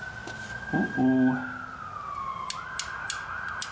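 A distant siren sounds as a single tone that holds, slowly falls, then jumps back up about three seconds in. Over it come several sharp clicks from a ratcheting wire crimper and a brief low hum of a voice about a second in.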